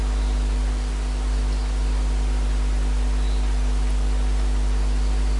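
Steady electrical mains hum, a low drone with a buzzy stack of overtones over a faint hiss, unchanging throughout.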